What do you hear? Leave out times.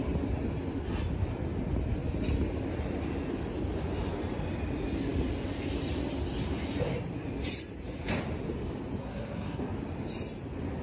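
Freight train of autorack cars passing close by: a steady rumble of steel wheels on rail, with irregular clanks and rattles as the cars roll over the track.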